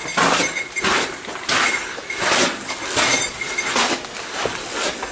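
Footsteps crunching and scuffing on gritty sandstone and sand, an uneven step roughly every half second to second, mixed with the rub and knock of a handheld camera.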